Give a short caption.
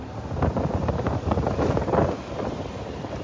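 Wind buffeting the microphone of a moving motorbike, with motorbike engines running underneath.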